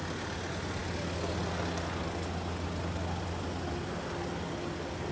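Car engine idling, a steady low hum, under outdoor background noise.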